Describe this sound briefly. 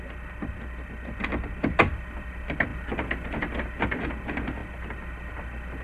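Plastic dashboard trim of a Jeep Cherokee XJ being handled and pressed back into place.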